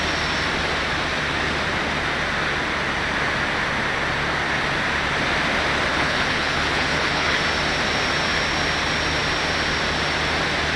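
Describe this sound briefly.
Steady rushing wind noise from airflow over the onboard camera microphone of an FPV radio-controlled glider in flight.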